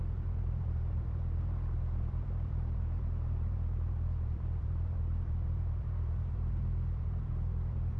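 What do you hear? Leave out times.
A small plane's piston engine and propeller droning steadily, with no change in pitch or level.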